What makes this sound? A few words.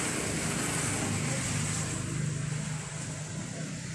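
motor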